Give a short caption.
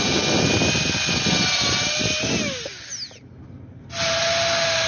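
Cordless drill boring holes through a plastic sheet: its motor whines steadily in two runs, each winding down as the trigger is released.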